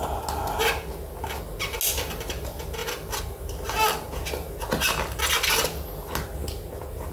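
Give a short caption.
Hands working a Xiaomi M365 scooter's rubber tyre back onto its wheel rim: scattered rubbing and small clicks.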